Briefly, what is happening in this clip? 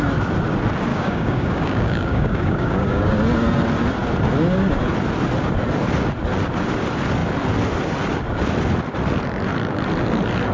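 Dirt bike engine heard onboard, revving up and down with the throttle as it is ridden around a motocross track, its pitch rising and falling again and again over a constant rush of wind noise.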